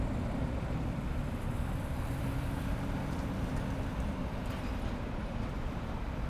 Blvd. López Mateos Pte., Obregon, León, Gto., Mexico - Desde el puente del Parque Hidalgo, arriba del bulevar.
From the Parque Hidalgo bridge, above the boulevard.
Traffic coming and going on the boulevard and some people going over the bridge, among them, some with skateboards.
I made this recording on november 29th, 2021, at 1:04 p.m.
I used a Tascam DR-05X with its built-in microphones and a Tascam WS-11 windshield.
Original Recording:
Type: Stereo
El tráfico que va y viene en el bulevar y algunas personas pasando por el puente, entre ellos, algunos con patinetas.
Esta grabación la hice el 29 de noviembre de 2021 a las 13:04 horas.